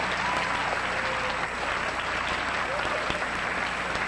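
Audience applauding in a hall, a dense steady clapping.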